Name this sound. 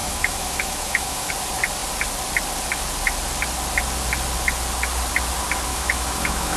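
turn signal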